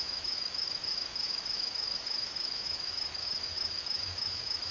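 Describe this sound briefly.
Crickets chirping steadily in a continuous, rapid, high-pitched pulsing chorus.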